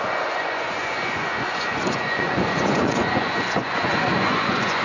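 Airbus A340-300's four CFM56 jet engines running at taxi power: a steady high whine over a broad rush of engine noise, growing a little louder toward the end.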